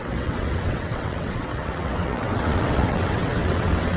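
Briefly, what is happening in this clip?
Steady, loud rush of the Langfoss waterfall, a heavy cascade of water pouring down rock and over boulders.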